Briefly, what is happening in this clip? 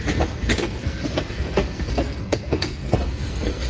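Freight train of loaded tank cars rolling steadily past at close range: a continuous rumble of steel wheels on rail, with repeated clicks and knocks as the wheels cross rail joints.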